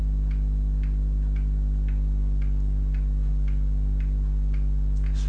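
Regular ticking, about two ticks a second, over a steady low electrical hum.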